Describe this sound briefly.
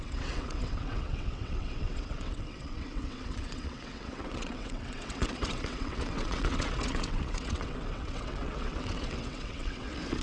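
Wind buffeting the on-bike camera's microphone as a YT mountain bike rolls fast down a dirt trail, with tyre noise and short rattles of the bike over bumps.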